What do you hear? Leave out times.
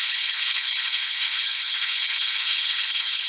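Milling machine running a 3/16-inch carbide end mill through a slot in tough scrap steel: a steady, high whir with a hiss that does not change.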